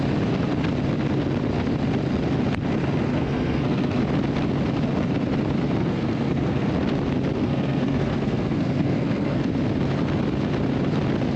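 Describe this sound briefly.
Harley-Davidson Iron 883 Sportster's air-cooled V-twin running through Vance & Hines exhaust, cruising at a steady highway speed of about 53 mph.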